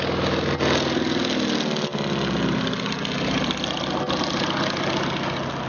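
Stinson Reliant's radial engine and propeller as the plane flies low past: a loud engine drone whose pitch drops as it goes by, then fades slightly near the end.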